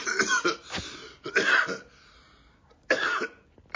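A man coughing hard, several separate coughs in a row, mixed with throat clearing.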